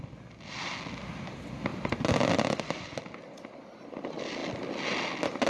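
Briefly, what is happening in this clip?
Fireworks display.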